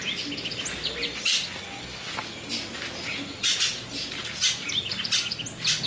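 Birds chirping in short, high calls, with a few louder sharp ones about a second in and again several times in the second half.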